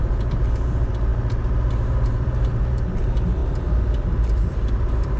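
Steady low rumble of a road vehicle driving, with faint scattered clicks and rattles over it.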